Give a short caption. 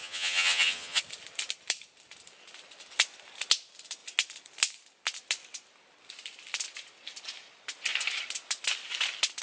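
Small wood fire crackling, with dry leaves and twigs crinkling and snapping as they are handled.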